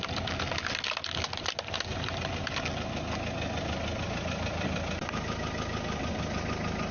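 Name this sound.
plastic crushing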